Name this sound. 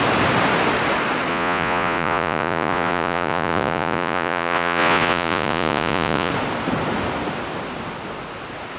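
ocean waves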